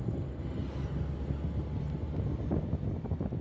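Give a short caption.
Motor vehicle engine running as it drives along, with wind noise on the microphone.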